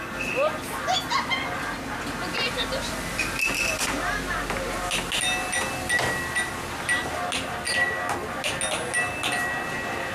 Łeba, Polen - Łeba - playing 'Speed-Hockey' on a rainy day
Łeba - playing 'Speed-Hockey' on a rainy day. [I used Olympus LS-11 for recording]